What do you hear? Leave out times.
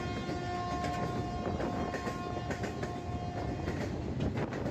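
WAG-9 electric locomotive sounding one long horn blast as it approaches and passes.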